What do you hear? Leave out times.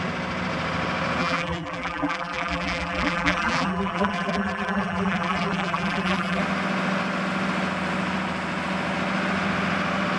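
Caterpillar 325BL excavator's six-cylinder diesel engine running steadily as the machine moves.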